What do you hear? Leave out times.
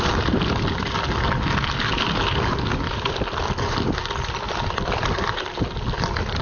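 Wind buffeting the microphone of a camera riding on a moving bicycle, with the tyres crackling over a loose gravel surface.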